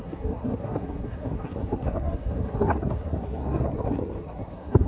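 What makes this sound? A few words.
wind noise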